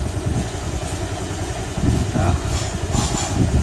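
Honda Air Blade 125 scooter's single-cylinder four-stroke engine idling steadily with a low rumble.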